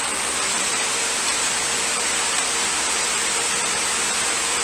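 Steady hiss with a faint low hum, as from a running room fan.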